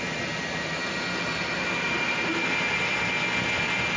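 Elegoo Neptune 4 Max 3D printer running mid-print: a steady whir of its fans and motors, with a high steady whine.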